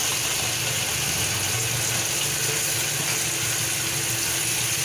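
Steady sizzling hiss from a kadai of hot fried masala as freshly washed slices of ridge gourd are tipped in.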